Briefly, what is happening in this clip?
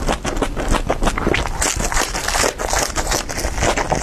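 Raw green onion (scallion) stalks being bitten and chewed close to the microphone: a rapid, irregular run of crisp, wet crunches.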